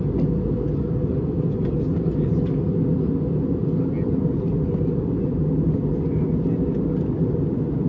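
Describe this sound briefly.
Steady low rumble of an airliner cabin in flight, the engine and airflow noise heard from a window seat, with a few steady low hums under it.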